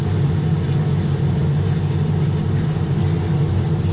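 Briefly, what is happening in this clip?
Air Tractor 402B's Pratt & Whitney PT6A turboprop engine and propeller running steadily at low power, heard from inside the cockpit, a constant hum with a steady tone.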